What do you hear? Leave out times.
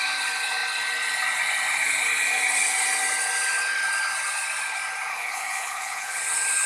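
Handheld electric plunge router running at full speed, its bit cutting a row of round bead shapes into a wooden bed panel, a steady high-pitched whine.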